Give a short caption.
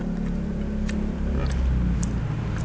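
A person chewing a mouthful of crumbly baked lemon slice bar.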